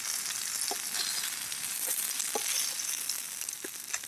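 Murrel fish slices frying in oil on a dosa tawa: a steady sizzle with scattered crackles, and a few sharper clicks in the last second or so.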